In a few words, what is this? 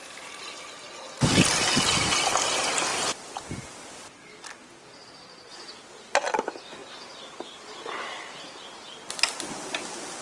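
pouring water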